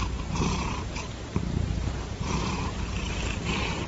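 Domestic cat purring faintly as it is stroked on the head, the purr swelling and fading with each breath about once a second. There is one small click about one and a half seconds in.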